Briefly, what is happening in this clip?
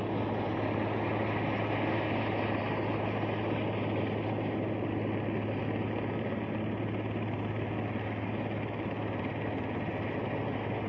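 Helicopter hovering, a steady drone of rotor and engine with a constant low hum.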